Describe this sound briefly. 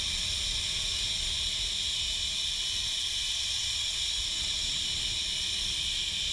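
Zipline trolley pulleys running along twin steel cables.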